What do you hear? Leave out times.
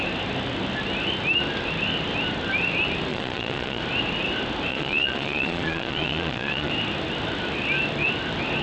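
A dense chorus of Puerto Rican coquí frogs, many short rising chirps overlapping without pause, over the steady patter of rain on a tin roof.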